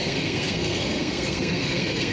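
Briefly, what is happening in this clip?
Norfolk Southern freight train's tank cars and covered hoppers rolling past at close range, a steady rumble and clatter of steel wheels on rail.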